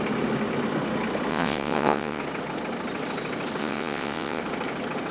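Safari vehicle's engine running steadily at idle, with two short clicks about two seconds in.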